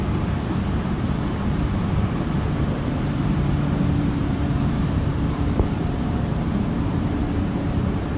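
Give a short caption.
Steady drone and hiss of grain-handling machinery running, feeding grain out of an overhead spout onto a heap, with a low hum that fades in and out.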